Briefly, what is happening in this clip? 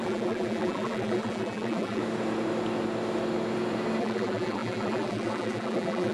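Sawdust dewatering machine with a wedge-wire drum screen running steadily: a constant mechanical hum with two steady low tones under an even noise.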